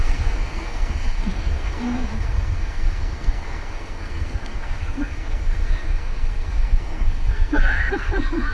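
Steady rush of a whitewater river rapid heard from a kayak, with a low rumble underneath. A person's voice calls out near the end.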